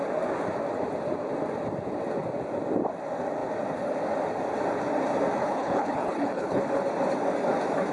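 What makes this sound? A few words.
freight train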